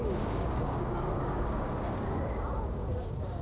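A moving fairground ride: wind rushing over the microphone over a steady low rumble, the rush swelling about half a second in. Riders' voices call out over it in rising-and-falling cries.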